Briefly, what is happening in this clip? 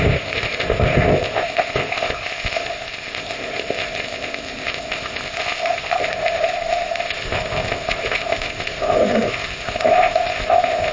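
Underwater sound picked up by a submerged camera: a steady muffled wash of water with many scattered sharp clicks and crackles, and a few short gurgles now and then.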